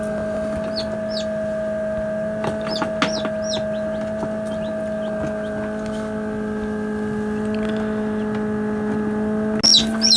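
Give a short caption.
Newly hatched chicks peeping over the steady hum of an incubator.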